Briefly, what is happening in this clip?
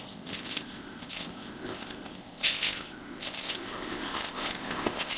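Crinkly rustling and crunching handling noises in short irregular bursts.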